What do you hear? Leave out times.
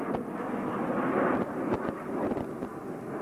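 Jet engine noise from a formation of F-15E and MiG-29 fighter jets flying over.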